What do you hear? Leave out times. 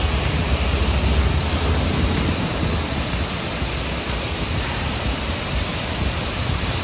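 Man-made waterfall cascading down a rock face: a steady, full rush of falling water with a low rumble underneath.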